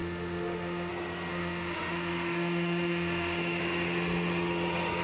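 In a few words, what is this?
cable car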